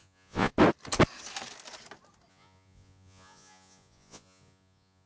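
Three loud, sharp bursts about half a second in, followed by a short rush of noise, then faint shouting voices of children.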